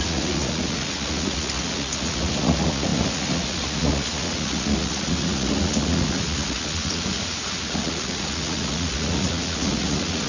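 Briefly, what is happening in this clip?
Thunder rumbling almost without a break over steady rain.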